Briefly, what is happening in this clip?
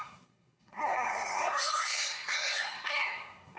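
Puppy crying: a run of high whines and yelps that bend up and down in pitch.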